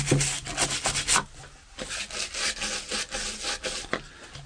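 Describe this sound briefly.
Bristle brush scrubbing beeswax polish into a carved wooden figure: rapid back-and-forth strokes of bristles rubbing over the wood.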